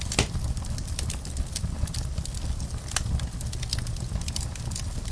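Wood fire crackling, with irregular sharp pops and snaps over a steady low rumble; one louder pop about half a second in.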